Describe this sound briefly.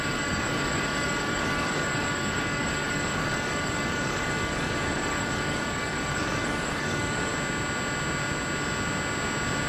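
Electric motor and propeller of an FPV model plane heard through its onboard camera: a steady whine of several high tones over a rush of air, holding one pitch at a constant throttle.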